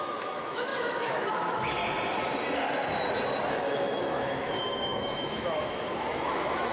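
Reverberant sports-hall din of a youth futsal game: children's voices calling out over the thud of the ball being kicked and bouncing on the court floor.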